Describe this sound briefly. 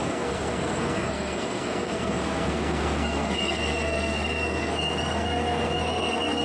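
Long Island Rail Road bi-level coaches rolling past at close range.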